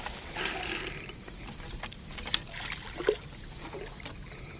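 Water sloshing and splashing as a hooked carp is played in close to the bank, with a few sharp clicks about two and a half seconds in.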